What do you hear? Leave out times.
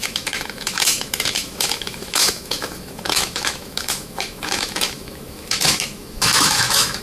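Pink Plarail plastic toy train track pieces clicking and knocking together as they are handled and stacked, irregular clicks with short scraping stretches in between.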